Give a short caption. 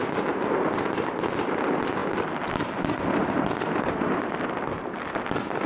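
Aerial fireworks going off in a dense, continuous run of bangs and crackles.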